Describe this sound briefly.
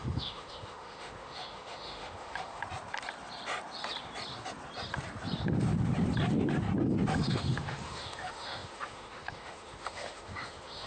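Two Shetland Sheepdogs play-fighting: short dog vocal sounds and scuffling.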